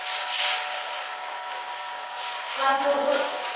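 A woman speaking in short snatches, over a steady hum.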